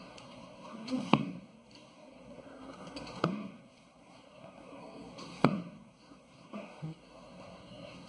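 Sanda kicks smacking into a handheld kick pad: three loud, sharp hits about two seconds apart, then a couple of lighter hits and one more sharp one near the end.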